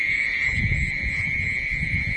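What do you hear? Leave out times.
A steady, unbroken high insect trill runs throughout.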